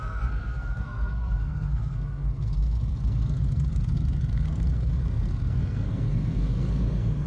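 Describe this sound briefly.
A car driving in city traffic, with a steady low road rumble.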